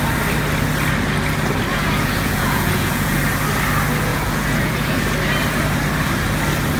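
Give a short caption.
Steady low mechanical hum over an even background noise, with faint voices in the background.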